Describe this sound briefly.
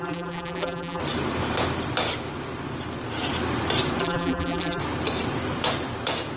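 Metal ladle stirring in a steel wok, with sharp scrapes and knocks against the pan, over the steady sizzle of diced sausage and mixed vegetables frying.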